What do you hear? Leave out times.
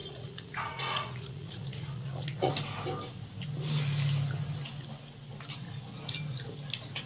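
Hand-eating of rice and egg curry from steel plates: fingers squishing and mixing the wet rice, chewing, and small scattered clicks of fingers against the plates, over a steady low hum.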